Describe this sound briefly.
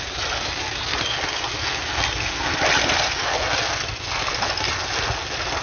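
Shallow muddy water sloshing and splashing as hands grope through the mud.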